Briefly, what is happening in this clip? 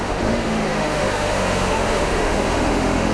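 KTM RC 390's single-cylinder engine running under way, its pitch climbing slowly as it pulls.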